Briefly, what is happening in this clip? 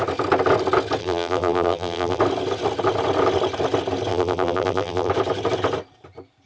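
Hand-cranked coconut scraper, its serrated metal blade turning against a halved coconut and grating out the white flesh. The scraping comes in three spells.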